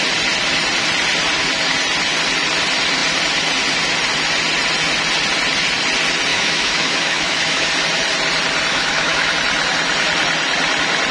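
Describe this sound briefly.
Sawmill band saw running steadily while cutting through a teak log: an even, unbroken sawing hiss over a constant machine hum.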